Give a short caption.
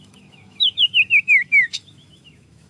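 Common iora (cipoh) singing.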